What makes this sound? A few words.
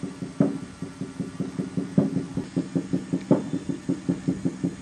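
guitar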